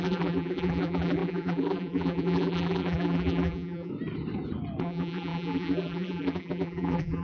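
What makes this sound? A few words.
fireworks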